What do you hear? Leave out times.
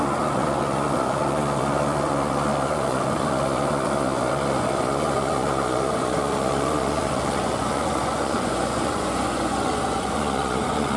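Diesel engine of a crawler-track rotary tiller running steadily under load as it churns through a flooded paddy.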